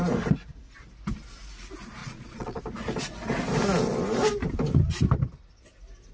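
Elephant's trunk rummaging through bananas on a car seat inside a pickup cab, rustling and bumping against the door and window frame with several sharp knocks; it stops about five seconds in.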